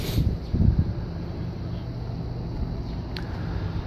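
A steady low mechanical hum, with a short rush of noise just after the start and a faint click about three and a half seconds in.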